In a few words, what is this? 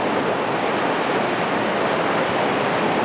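water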